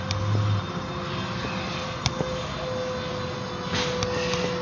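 Car wash machinery running: a steady whine over a rushing noise, with a brief low hum in the first second and a few sharp clicks.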